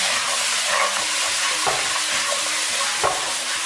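Pig trotters sizzling in hot caramelized rock-sugar syrup while being stir-fried, with a steady hiss of frying. A spatula scrapes and knocks against the pan a few times as the pieces are tossed to coat them in the caramel.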